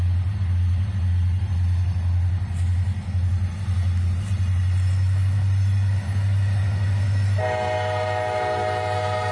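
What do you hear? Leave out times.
Diesel locomotive horn sounding the grade-crossing signal: two long blasts, a short one and a final long one, over the train's steady low rumble.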